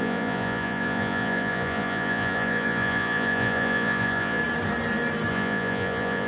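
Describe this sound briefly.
Steady mechanical drone of a Shiki FX15 label printing press in operation: an even whir with several held tones and no breaks.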